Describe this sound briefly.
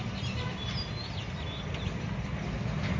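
Birds chirping in short, high calls over a steady low hum.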